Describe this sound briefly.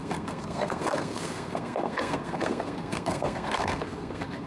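Cardboard box and clear plastic packaging tray being opened and handled.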